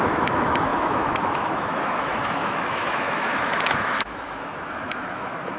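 Rushing road noise from a passing car that slowly fades, cut off abruptly about four seconds in, with a few faint clicks scattered through.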